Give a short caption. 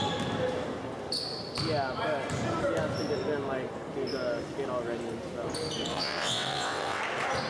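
Basketball bouncing and sneakers giving short high squeaks on a hardwood gym floor, over constant crowd chatter echoing in a large gym.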